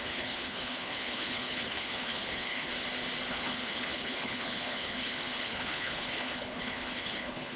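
Hot air rework station blowing a steady hiss while it reflows a small chip onto a logic board, easing off near the end.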